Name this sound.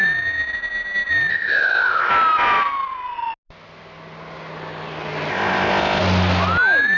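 siren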